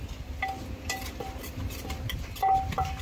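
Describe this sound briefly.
Metal cooking utensils clanking against a pan in irregular, ringing strikes.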